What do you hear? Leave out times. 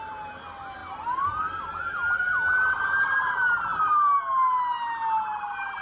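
Police cruiser sirens sounding as the cars pass, each alternating between a slow rising-and-falling wail and short bursts of rapid yelp.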